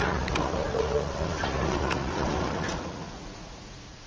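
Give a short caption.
1975 MAN elevator car travelling between floors: the cab runs with a low rumble and a clatter of clicks and rattles.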